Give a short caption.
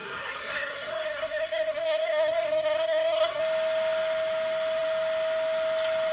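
The SP-668 antenna filter's stepper motor drives its variable capacitors through a gear train as the filter tunes, giving a steady whine.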